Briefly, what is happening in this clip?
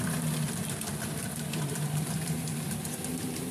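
Tri-ang class 81 model electric locomotive's original motor bogie humming as it runs on the layout, the pitch wavering slightly, with faint clicking of wheels on the track.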